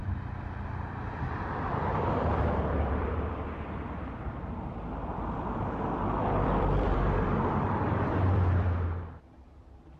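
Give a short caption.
Twin-jet airliner landing.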